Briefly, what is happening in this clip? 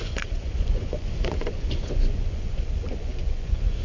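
Lake water splashing and lapping at the side of a small boat while a bull trout is held in the water and released, with scattered small knocks against the hull, over a steady low rumble.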